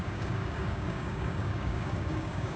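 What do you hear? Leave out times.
Commercial refrigerator's condensing unit running, its compressor and condenser fan giving a loud, steady hum that is heaviest in the low end.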